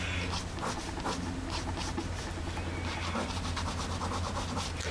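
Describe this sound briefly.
Pencil scratching across paper in short, irregular back-and-forth shading strokes, darkening an area of hair in a drawing. The strokes are faint, with a low steady hum under them.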